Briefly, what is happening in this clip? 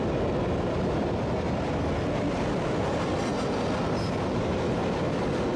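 Freight train of autorack cars rolling steadily past, with continuous rumble and the clatter of wheels on the rails.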